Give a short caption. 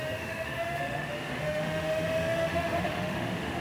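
Sydney Trains H-set (OSCAR) electric train pulling away past the platform.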